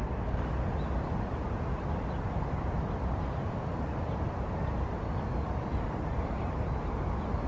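Steady low outdoor background rumble with no distinct calls or events; the swimming smew is silent.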